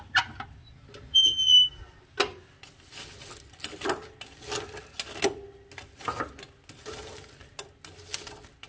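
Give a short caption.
Irregular metal clanks, knocks and scrapes as a solid-fuel boiler's firebox door is opened and a steel rod rakes the burning coal and sets a steel can of aluminium scrap into the fire.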